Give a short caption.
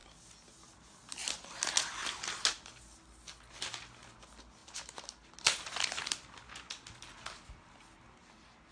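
Crinkling and rustling of packaging while a new MacBook Pro is handled.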